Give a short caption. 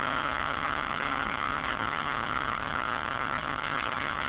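Vintage farm tractor engine running steadily at an even speed while driving, heard up close from on board.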